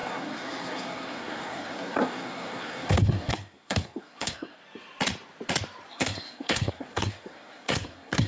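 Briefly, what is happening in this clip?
JOK pneumatic brad nailer firing again and again, driving brads through a plywood panel into a wooden box frame.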